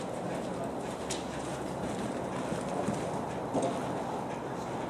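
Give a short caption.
Hoofbeats of a horse cantering on the sand surface of an indoor arena, over a steady hall hum with faint voices. A few sharp clicks stand out.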